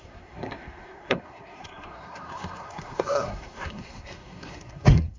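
A Nissan Skyline sedan's driver door being opened and shut. There is a sharp latch click a little under one and a half seconds in and rustling as someone climbs into the seat. The door then closes with a heavy thud about five seconds in, the loudest sound, after which the outside sound is shut out.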